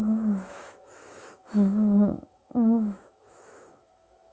Sound effects > Other
Girl soft moaning
Girl, moaning, mastrabate